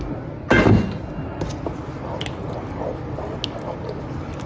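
One loud clank of kitchenware about a second in, with a brief ring, followed by faint small clicks of handling in the kitchen.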